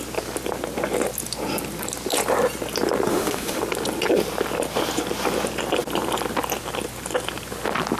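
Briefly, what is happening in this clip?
Tomato cream spaghetti being eaten close to the microphone: noodles slurped into the mouth and chewed, with many irregular wet clicks and smacks.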